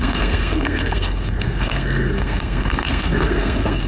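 Fingers handling a small plastic Littlest Pet Shop figurine while fitting a tiny fabric skirt onto it: soft rustling with a few small clicks, about two and three seconds in, over a steady low hum.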